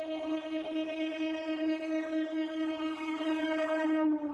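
Indian Railways EMU local train's horn sounding one long steady blast as the train runs through the station at speed; about four seconds in, as the front of the train passes, the pitch drops slightly.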